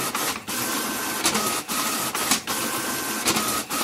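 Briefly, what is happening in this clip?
Printer running through a print job, faint.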